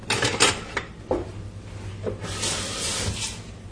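Light clicks and knocks of kitchen utensils and dishes being handled on a countertop, a few in quick succession at the start, then a soft hiss for about a second past the middle.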